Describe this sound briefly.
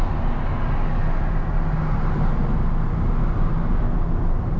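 BMW's engine and tyre and wind noise at track speed, heard from inside the cabin. The engine note shifts up and down as the car accelerates and slows for corners.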